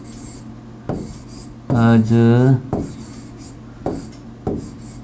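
Handwriting strokes on a tablet touchscreen: a series of short, high-pitched scratchy rubs with a few light taps. A man's voice sounds briefly about one and a half seconds in.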